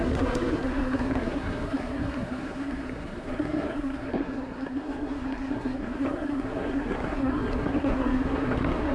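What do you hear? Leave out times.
Mountain bike coasting fast down a dirt fire road: the rear freehub gives a steady buzzing drone over tyre rumble on the dirt and wind on the microphone.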